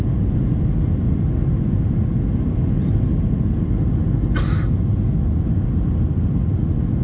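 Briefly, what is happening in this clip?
Boeing 737 MAX 8 heard from the cabin on its takeoff run: the CFM LEAP-1B engines at high thrust and the wheels rolling on the runway make a steady, loud, low rumble with a faint steady whine.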